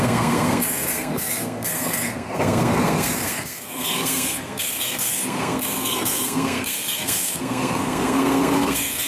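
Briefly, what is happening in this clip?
Rotary log debarker running, a log turning against the knife as its bark and outer layer are peeled off as core veneer.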